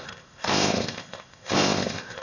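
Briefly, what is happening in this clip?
A Stihl 028 AV Wood Boss two-stroke chainsaw being pull-started on full choke: about twenty rapid pulls of the recoil starter, each a rasp of rope and engine cranking over that falls in pitch as the pull runs out, in two runs with a short pause after the eighth. The engine turns over but does not catch, a saw that has been hard to start because of fuel-system trouble.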